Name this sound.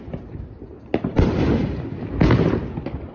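firework cake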